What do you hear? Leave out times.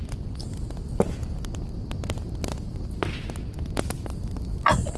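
Small handling noises: scattered light clicks and taps.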